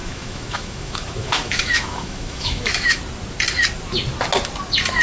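A bird calling repeatedly, short chirpy phrases about once a second, each ending in a brief hooked note, with one sharp click about three-quarters of the way through.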